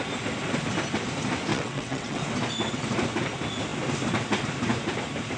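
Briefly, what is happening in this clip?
Passenger train carriages rolling past close by: a steady, loud rumble of steel wheels on rail, with repeated clicks as the wheels run over the rail joints.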